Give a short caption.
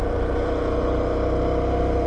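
Aprilia Tuareg 660's parallel-twin engine running steadily while riding a dirt and gravel trail.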